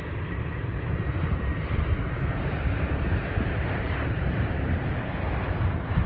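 Airbus A321 airliner on final approach to land, its jet engines a steady rushing rumble that grows a little louder as the aircraft nears the runway.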